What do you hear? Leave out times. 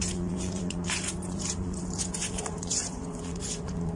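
Footsteps crunching and crackling through dry fallen leaves and grass, in irregular sharp crunches.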